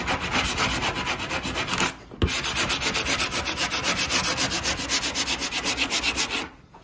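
Hand sanding block rubbed in quick, even back-and-forth strokes over the nose of an epoxy-and-carbon windsurf board, cutting a shallow V into the damaged skin for new fibreglass. The strokes break off briefly about two seconds in and stop near the end.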